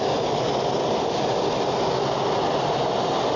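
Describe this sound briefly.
Engine of a tractor-pulling machine running loud and steady under full power.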